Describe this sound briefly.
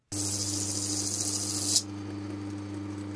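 Hand sanding and filing of small pitted steel can-opener parts: stretches of back-and-forth sandpaper rubbing.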